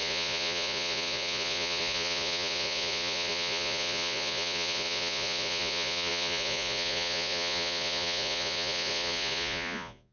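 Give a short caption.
A few faint handling clicks.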